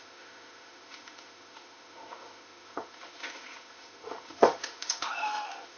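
A man drinking lightly fizzy birch-sap kvass from a plastic bottle: swallowing, with a few sharp clicks and crackles of the plastic bottle in the second half, the sharpest about four seconds in.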